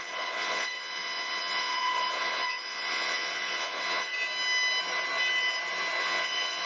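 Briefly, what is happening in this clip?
CNC router spindle running with a steady high whine while a 1/2-inch ball-nose bit rough-cuts a Douglas fir blank turning on a rotary axis, the cutting noise of the wood under the whine.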